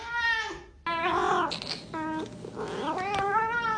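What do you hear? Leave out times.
Domestic cat meowing over and over.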